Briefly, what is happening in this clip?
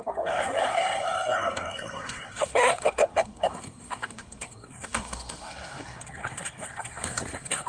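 Chickens clucking as they peck at a pan of crawfish.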